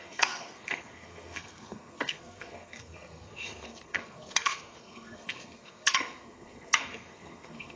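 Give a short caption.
A person eating from a plate: irregular clinks of a metal spoon against a ceramic plate, mixed with chewing and mouth sounds.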